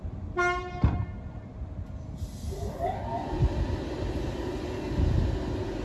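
An X'Trapolis electric train gives a short, high toot about half a second in, followed by a sharp click. From about two and a half seconds in, its traction motors whine, rising in pitch and growing louder as it pulls away from the platform.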